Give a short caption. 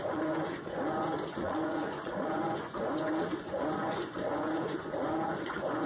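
Whirlpool Xpert System Smart Load top-loading washer agitating a load of clothes in water during the wash cycle.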